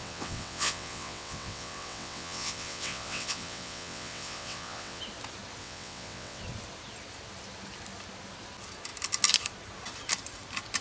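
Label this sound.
water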